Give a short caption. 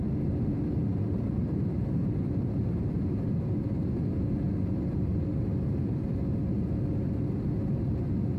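Passenger airliner in flight.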